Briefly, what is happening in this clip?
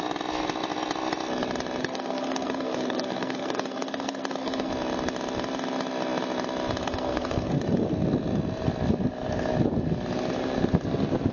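Petrol chainsaw idling steadily.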